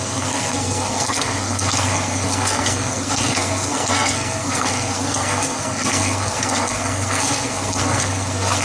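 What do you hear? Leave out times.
Wooden spatula stirring sugar and water in a metal pan, with faint irregular scrapes and light taps against the pan over a low steady hum.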